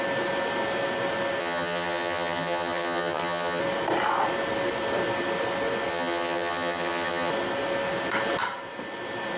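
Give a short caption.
Metal ladle clinking against a steel saucepan and a glass baking dish while béchamel sauce is scooped and spooned over a gratin. There are several scattered clinks over a steady hum.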